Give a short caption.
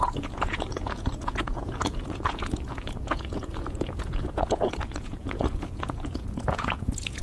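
Close-miked eating: wet biting and chewing of skewered grape jelly balls, with crunchy mouth noises. Later it turns to biting into a macaron.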